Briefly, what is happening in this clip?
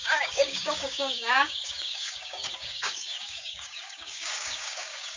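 Dense, continuous peeping of a crowd of day-old caipirão chicks, many rapid high cheeps overlapping.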